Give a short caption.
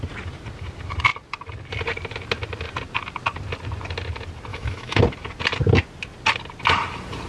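A screwdriver working on a plastic handheld winch switch, making irregular light clicks and taps.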